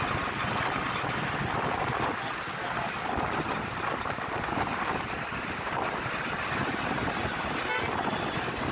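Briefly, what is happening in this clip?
Road and wind noise from riding in a moving vehicle.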